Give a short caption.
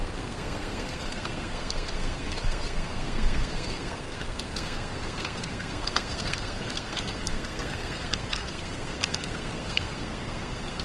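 Small mountain creek flowing steadily.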